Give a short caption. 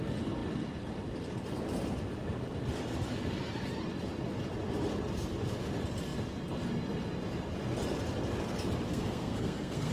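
A long rake of empty container flat wagons rolling past behind a Class 66 diesel locomotive, their wheels clattering over the rail joints, with an occasional faint wheel squeal.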